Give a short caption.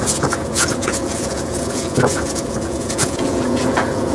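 Handling noise from gloved hands working a small tube kit and cord: scattered light scratches and clicks.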